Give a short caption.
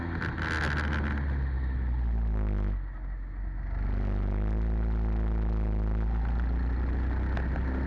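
Racing kart engine heard from on board, running hard at full throttle with its pitch rising as it accelerates.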